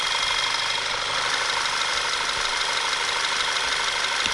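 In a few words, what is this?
car engine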